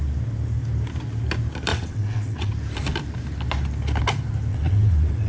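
Light, irregular clicks and taps of a cardboard CD digipack being handled and repositioned, over a steady low hum.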